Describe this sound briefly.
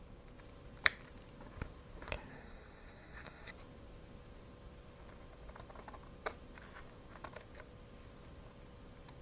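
Scissors snipping through washi tape and card while trimming the edges of a paper tag: scattered small quiet snips and clicks.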